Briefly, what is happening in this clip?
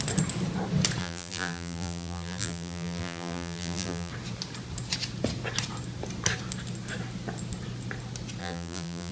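A Chihuahua and a cat play-wrestling: scattered soft scuffles, clicks and mouthing sounds throughout, over a faint steady low hum.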